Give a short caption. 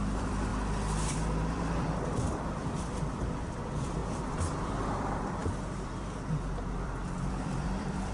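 A car driving on a road, heard from inside the cabin: engine and tyre noise throughout.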